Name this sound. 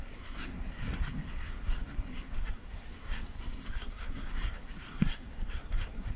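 runner breathing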